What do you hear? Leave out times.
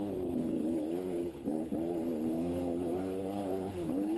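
Dirt bike engine revving up and down under load on a steep, rocky climb, its pitch rising and falling constantly as the throttle is worked.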